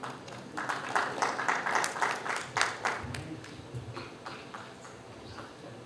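Scattered applause from a small audience: a few people clapping, building up about a second in, dying away after about three seconds, with a few last claps before it fades out.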